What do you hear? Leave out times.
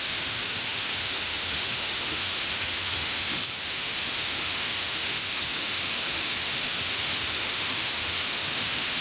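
Steady rain falling, a continuous even hiss of drops with no break.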